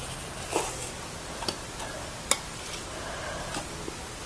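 A handful of faint, sparse clicks and taps from kitchen utensils: a spice shaker and a pair of tongs knocking lightly against chicken and a slow cooker's crock.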